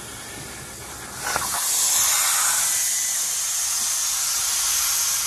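Plasma cutter torch cutting steel plate on a CNC table: a steady hiss of air and arc, growing much louder about two seconds in.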